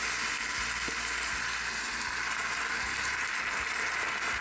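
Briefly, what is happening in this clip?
Hot oil with tempered vegetables and spices sizzling steadily in a rice cooker pot as washed rice is poured in on top.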